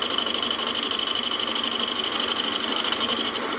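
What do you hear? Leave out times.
Milling machine spindle running with a boring head plunging into a metal block.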